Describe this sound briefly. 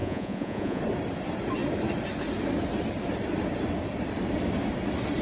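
Freight cars, covered hoppers and tank cars, rolling past close by on a curve: a steady rumble of steel wheels on the rail, with high-pitched wheel flange squeal coming and going as the wheels grind through the curve.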